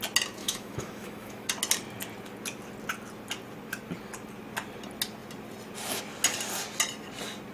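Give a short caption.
Metal chopsticks clicking and clattering against a ceramic plate and dishes: scattered light taps, with a few busier flurries of clicks.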